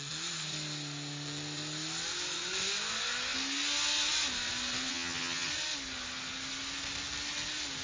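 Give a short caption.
Kawasaki Ninja ZX-14R's 1441cc inline-four engine pulling hard at high speed, heard from on board with rushing wind.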